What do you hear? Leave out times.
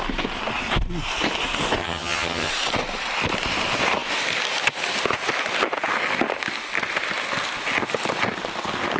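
Boots crunching and loaded sleds scraping over cold, dry snow on a forest trail, a dense, steady crackle.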